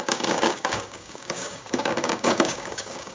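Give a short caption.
Stiff clear plastic packaging tray and cardboard box crinkling and scraping as the box is opened and the tray is slid out and handled.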